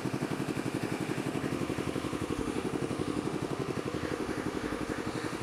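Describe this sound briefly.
An engine running steadily with an even hum, holding the same pitch and level throughout.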